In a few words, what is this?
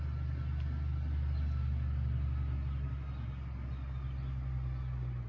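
vehicle engine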